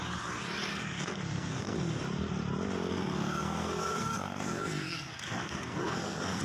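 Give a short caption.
Motocross dirt bike engines revving as riders take the track's jumps, the pitch climbing and dropping repeatedly with the throttle.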